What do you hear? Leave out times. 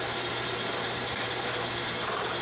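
Milling machine running with a toothed disc cutter on its spindle cutting into a metal shaft, coolant flowing: a steady motor hum.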